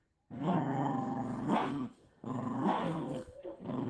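American Pit Bull Terrier growling in play while tugging on a toy. After a brief pause, two long growls run back to back, and a third starts near the end.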